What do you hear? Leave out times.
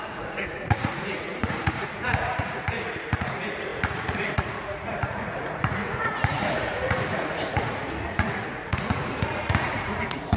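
Basketballs bouncing again and again on an indoor sports-hall floor during dribbling drills, with voices talking in the background.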